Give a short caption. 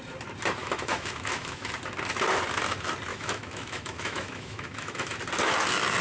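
Clear plastic blister-pack trays crackling and clicking as they are handled and pulled apart.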